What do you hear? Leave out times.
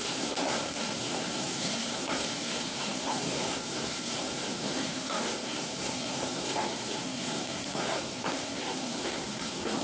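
Sliced onions with crushed garlic and ginger sizzling in hot oil in a pot, sautéed until browned, while a wooden spatula stirs them, scraping and knocking against the pot.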